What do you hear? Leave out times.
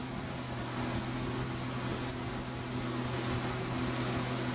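Towing motorboat's engine running steadily at speed, with the rush of its wake and wind over the microphone.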